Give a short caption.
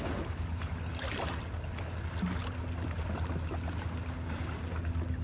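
Lake water lapping against shoreline rocks, with a steady wash and a few short sharp knocks.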